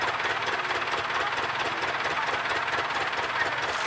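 Ford farm tractor's diesel engine running at a steady speed, a fast even chug with no change in pace.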